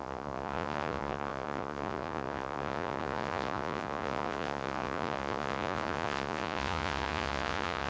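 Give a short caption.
Strong gusty wind buffeting the microphone, a loud steady rush.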